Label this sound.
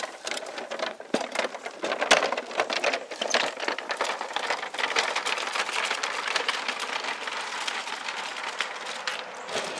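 wagon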